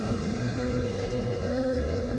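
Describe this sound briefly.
Motorcycle engine running at speed, its pitch climbing and sinking as the bike accelerates and slows. Several gear changes are heard as abrupt jumps in pitch. Wind rush runs underneath.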